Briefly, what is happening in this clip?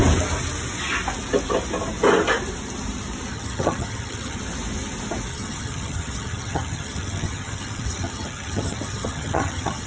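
Steak sizzling steadily in a frying pan.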